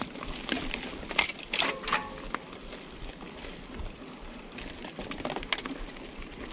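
Mountain bike moving over a forest dirt trail: irregular clicks and rattles, with a brief louder cluster about two seconds in.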